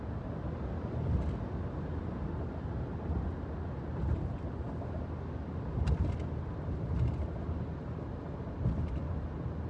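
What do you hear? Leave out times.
Car cabin noise while driving.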